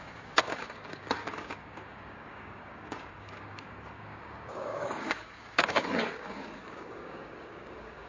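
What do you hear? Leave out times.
Skateboard rolling on rough concrete, broken by sharp clacks of the board's tail and wheels striking the ground.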